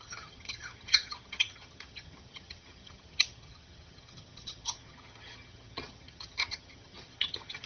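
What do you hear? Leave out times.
A person nibbling the chocolate coating off a Kit Kat wafer finger and chewing, faint, with scattered small crisp clicks from the bites.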